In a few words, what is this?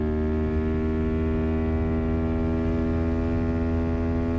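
motorcycle engine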